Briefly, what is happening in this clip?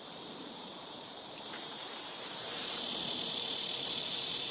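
Black cicada (Cryptotympana atrata) calling.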